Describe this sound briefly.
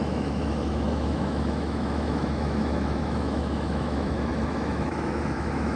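Bard 3-ton wall-mount heat pump running steadily in heat mode, with a constant low hum and the rush of its outdoor fan.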